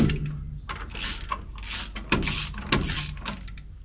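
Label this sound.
ratchet wrench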